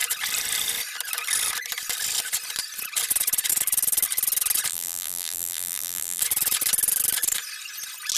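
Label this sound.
bandsaw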